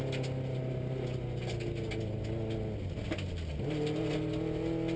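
Subaru rally car's flat-four engine heard from inside the cabin at stage speed. Its pitch falls for about four seconds, then jumps up and climbs again, over scattered clicks of gravel under the car.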